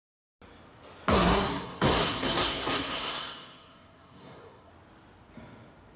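Loaded barbell with rubber bumper plates dropped from overhead onto rubber gym flooring: a loud bang as it lands, a second bang as it bounces, then a clatter that dies away over about a second and a half.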